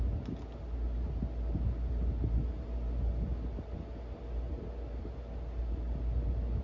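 RAKS DF-12TK desk fan running with its blade on: a steady motor hum and blade whir from the freshly greased motor. There are a few faint ticks about half a second in and a single sharp click near the end.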